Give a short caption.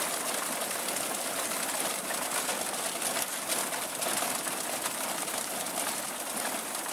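Grain binder at work cutting oats: a steady mechanical clatter of its cutter bar, reel and packing gear.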